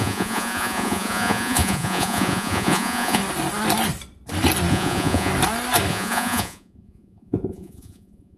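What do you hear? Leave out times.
T-fal Turbomix hand blender running in a bowl of thick corn-cake batter.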